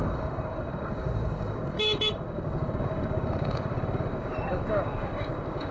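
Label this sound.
motorcycle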